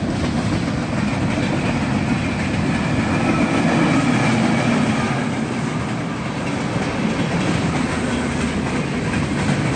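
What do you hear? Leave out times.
Freight train of tank cars and boxcars rolling past at steady speed, its wheels on the rails making a continuous, loud noise.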